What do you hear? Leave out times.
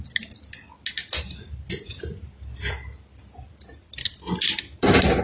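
Small plastic LEGO bricks being handled and pressed together: irregular sharp clicks and clacks, with a few longer stretches of handling noise.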